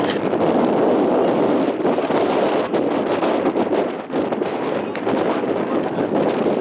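Crowd of baseball spectators cheering and shouting in a steady mass of voices, for a hit run out to third base.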